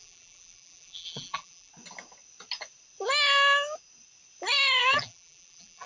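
A domestic cat meows twice, two drawn-out meows about a second and a half apart, picked up by a doorbell camera's microphone with a steady hiss behind them.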